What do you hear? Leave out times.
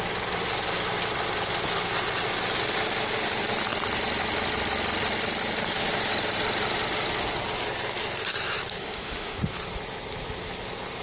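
Mazda 6 2.0-litre DOHC 16-valve four-cylinder engine idling at operating temperature, heard close up in the engine bay by the accessory belt pulleys.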